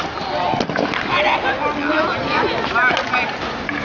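Sharp knocks of field hockey ball impacts, the loudest just under a second in and another a little after three seconds, over children's voices.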